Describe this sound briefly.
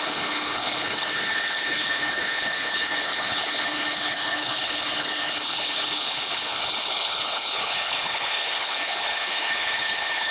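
CNC router spindle running steadily at high speed while its bit carves a relief into a wood panel: a steady high whine over the hiss of cutting.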